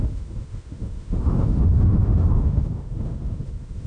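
Wind buffeting the microphone: an uneven, gusting low rumble that swells about one and a half seconds in and eases off towards the end.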